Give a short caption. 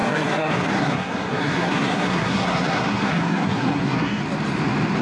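Fire engine running steadily, a constant engine hum under broad noise.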